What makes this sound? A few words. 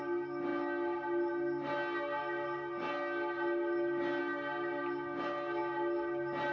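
bell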